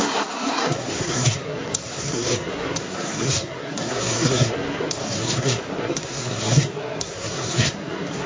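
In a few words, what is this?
knife sharpening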